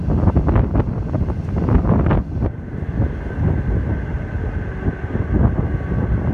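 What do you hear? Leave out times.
Conventional 'green-skin' passenger train coach running at speed, heard at its open window: a steady rumble of wheels on rail with wind rushing past the microphone.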